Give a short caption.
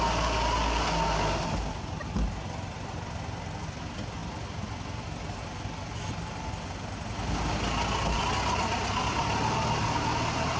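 A truck's diesel engine running steadily as it drives slowly over a rough dirt road, heard from inside the cab.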